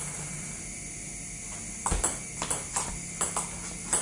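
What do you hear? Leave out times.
Table tennis rally: a celluloid ping-pong ball clicking sharply off rubber bats and the tabletop.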